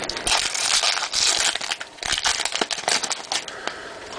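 Foil wrapper of a trading-card pack crinkling and tearing as it is pulled open by hand, a quick run of crackles that dies away about three and a half seconds in.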